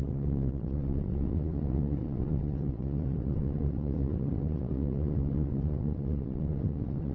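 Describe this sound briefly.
Jet airliner at takeoff power, heard from inside the cabin: a steady, loud, deep rushing noise of engines and airflow through the takeoff roll, lift-off and initial climb.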